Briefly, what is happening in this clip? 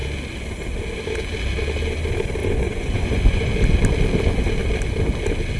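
Steady driving noise from inside a vehicle on a dirt road.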